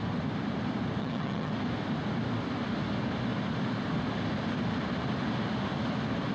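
River water rushing steadily over shallow rapids, an even, unbroken roar.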